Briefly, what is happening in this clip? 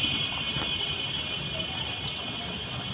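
A cat chewing on a whole raw fish.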